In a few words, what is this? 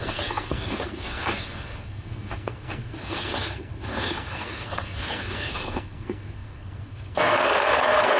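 model boat drive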